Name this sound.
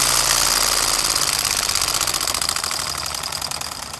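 model steam engine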